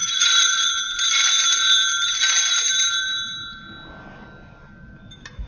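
Altar bell rung three times about a second apart, its ringing tones fading away over the next few seconds, marking the elevation of the host and chalice at the close of the eucharistic prayer. A faint click near the end.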